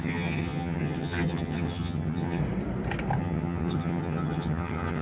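Light metallic jingling and clicking with rustling, from a person moving about in a car seat while changing clothes, with two soft thumps, one about one and a half seconds in and another past three seconds in.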